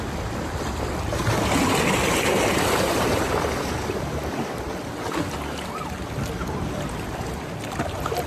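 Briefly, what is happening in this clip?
Small sea waves lapping against boulders and washing up a sandy shore, with wind buffeting the microphone.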